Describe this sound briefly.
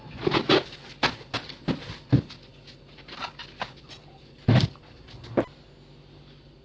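Kitchenware in plastic packaging and metal barbecue gear being handled and set down on a wooden table: plastic crinkling with scattered knocks and clatters.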